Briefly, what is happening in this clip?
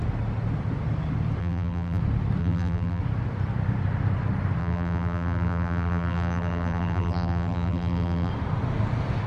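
Federal Signal 3T22 outdoor warning siren winding down after its Hi-Lo test.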